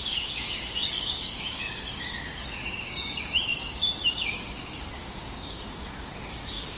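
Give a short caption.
Birdsong: many small birds chirping.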